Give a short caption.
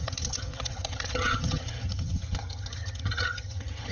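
Hollow concrete blocks being handled and set down on the ground and on each other, giving a run of scrapes and sharp knocks.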